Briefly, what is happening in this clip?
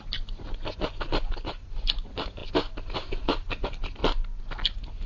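Close-miked mouth sounds of a person eating spicy noodles: noodles slurped in from chopsticks several times, between continuous wet chewing and smacking.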